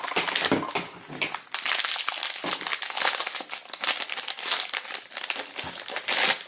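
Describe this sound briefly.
Pop Mart blind box unboxed by hand.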